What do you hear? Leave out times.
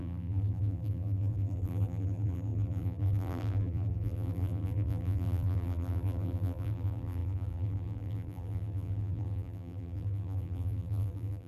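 Dragster engine idling steadily, heard from on board the car, with three short throttle blips.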